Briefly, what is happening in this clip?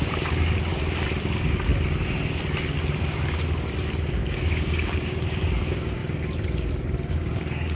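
Paraw outrigger sailboat moving under sail: water washes and splashes steadily against the hull and outrigger, with wind buffeting the microphone in a low rumble.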